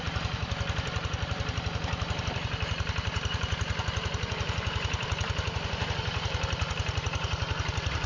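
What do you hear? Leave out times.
Kubota two-wheel hand tractor's single-cylinder diesel engine running steadily under load, a fast even chugging, as it pulls a plow through a flooded rice paddy.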